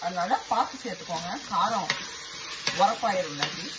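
Wooden spoon stirring vegetables in a sizzling steel cooking pot, with a few sharp knocks of the spoon against the pot. A voice talks over it.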